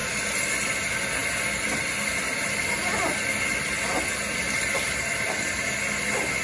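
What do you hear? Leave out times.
Bathroom sink faucet running steadily into the basin.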